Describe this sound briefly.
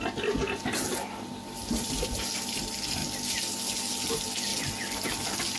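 Pigs grunting rapidly and repeatedly as a garden hose sprays water over them.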